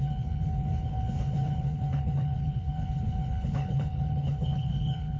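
KRL commuter electric train rolling past at close range: a steady, loud rumble with wheels clacking over rail joints, and a steady high tone underneath.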